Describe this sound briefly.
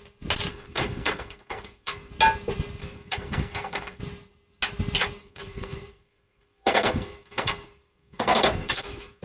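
A hammer driving a steel punch against an aluminium chassis rail: an irregular run of sharp metal strikes, some singly and some in quick clusters, with a faint steady tone underneath.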